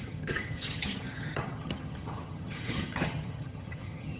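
A hand pepper mill grinding peppercorns in a few short crunching bursts, then a single knock about one and a half seconds in. Near the three-second mark comes a brief hiss of salt shaken from a plastic shaker.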